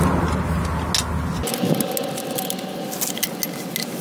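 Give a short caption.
Car's steel scissor jack being lowered and pulled out from under the car.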